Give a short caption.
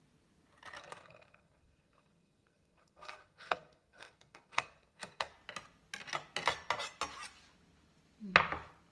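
Handheld manual can opener cutting around the lid of a can of coconut milk.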